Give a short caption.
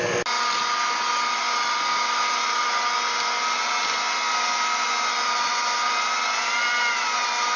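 KitchenAid electric hand mixer running steadily with its beaters in brownie batter: a constant motor whine with a slight wobble in pitch.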